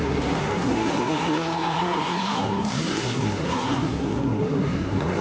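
Several four-cylinder demolition derby cars running and revving at once, their engine notes rising and falling over one another. A sudden harsher noise cuts in about three seconds in.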